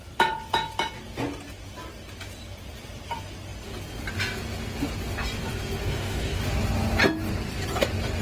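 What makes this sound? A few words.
machine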